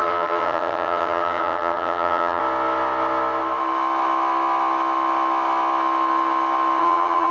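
Electric fuel polishing pump of a boat's diesel system running with a steady, loud whine, circulating diesel through the Racor filters; a lower hum underneath drops away about halfway through.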